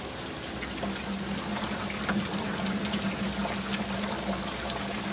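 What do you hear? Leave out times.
Pot of tomato-based chicken stew simmering: a steady bubbling hiss with many small pops, over a low steady hum.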